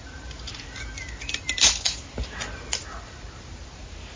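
Small craft scissors snipping a narrow strip of paper: a few faint, sharp snips, the clearest a little under two seconds in.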